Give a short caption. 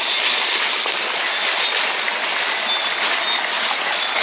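Storm runoff water flowing down an eroded dirt track, a steady rushing.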